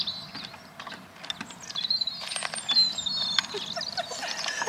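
Small birds chirping and twittering, high and faint, mixed with scattered light clicks and rustles.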